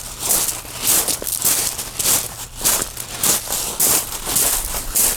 Cayeux-sur-Mer, France - Walking on the pebbles
Walking on the pebbles on a solitary shingle beach.
1 November 2017